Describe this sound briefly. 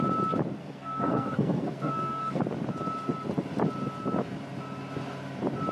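Caterpillar 330D tracked excavator travelling on a steep slope.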